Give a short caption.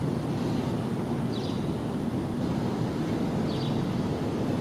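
Steady low outdoor background noise.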